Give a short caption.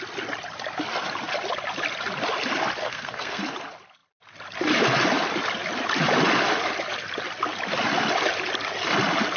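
Wind and surf noise on a phone microphone at the beach.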